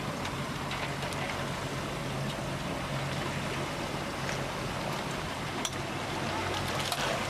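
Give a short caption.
Motorboat engine running steadily, a low even hum under a haze of wind and water noise.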